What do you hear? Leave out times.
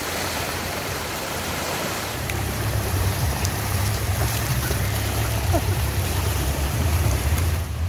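Small sea waves breaking and washing up the shoreline, a steady hiss of surf.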